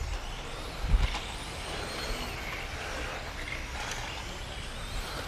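Electric 1/10-scale RC touring cars running on the track, their motors whining faintly over a steady outdoor haze, with wind rumbling on the microphone and one low thump about a second in.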